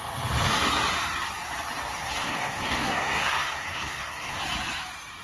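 Amtrak Acela high-speed electric trainset passing the platform at speed: a steady rush of wind and steel wheels on rail. It swells to its loudest about half a second in, holds while the cars go by, and fades near the end.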